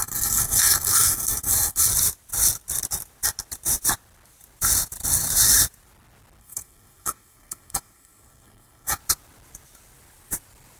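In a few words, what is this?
handling noise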